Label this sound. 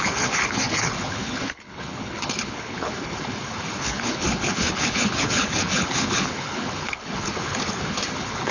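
hand saw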